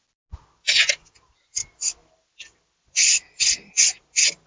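Olsa Tools ratchet on a spark plug socket and extension, working a spark plug loose: a few light clicks as the socket goes on, then four short bursts of ratchet clicking in quick succession near the end.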